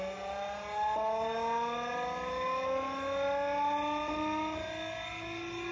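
Homemade model VVVF inverter drive simulating a Siemens GTO train inverter, driving a small electric motor as it accelerates: a whine of several tones that climbs steadily, with a few abrupt jumps in pitch as the synchronous pulse count changes, from 13 pulses to 7 pulses per output cycle.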